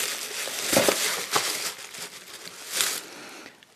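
Bubble wrap and plastic packing crinkling as a hand rummages in a cardboard box and pulls an item out, louder about one second and three seconds in, then stopping shortly before the end.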